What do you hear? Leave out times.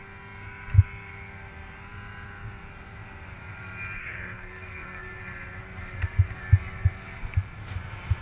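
Snowmobile engine running ahead while towing a skier on a rope, its pitch rising and falling with the throttle.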